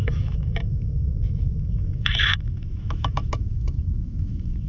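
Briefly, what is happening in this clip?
Steady low rumble of wind buffeting an outdoor camera microphone.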